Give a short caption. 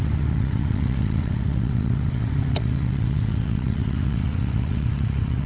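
Rotortec Cloud Dancer II ultralight helicopter running steadily.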